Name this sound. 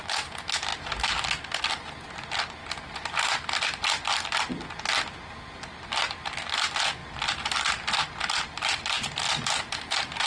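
Rubik's cube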